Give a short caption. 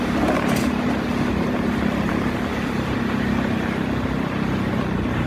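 Small motorcycle engine running steadily at low speed.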